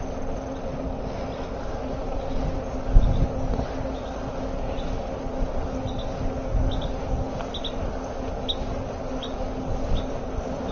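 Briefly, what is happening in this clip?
Steady high-pitched insect chorus, with wind rumbling on the microphone of a moving bike and a steady low hum underneath.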